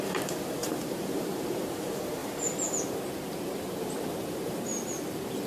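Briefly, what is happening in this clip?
Outdoor background noise, a steady low rush.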